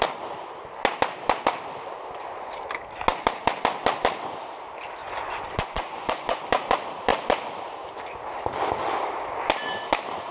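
Handgun fired in rapid pairs and fast strings of shots, with short breaks between the strings, a couple of dozen shots in all.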